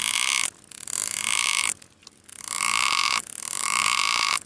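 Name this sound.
engraving tool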